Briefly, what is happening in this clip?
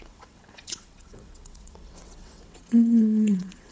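Close-miked chewing of a bite of baked sushi roll: soft wet mouth clicks and smacks throughout.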